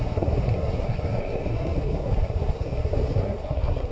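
Motorcycle engine running steadily at low revs as the bike rolls slowly over dirt, its firing pulses giving an even low throb.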